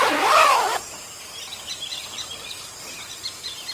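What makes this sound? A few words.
tent fabric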